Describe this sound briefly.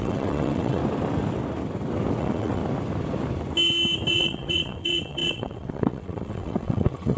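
Motorcycle riding along with steady engine and wind noise. Its horn is tapped in quick strings of short toots, five separate times.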